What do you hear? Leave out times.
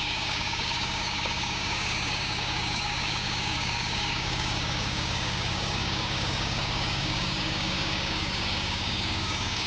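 Large 36-inch sawmill band saw running and cutting through a log.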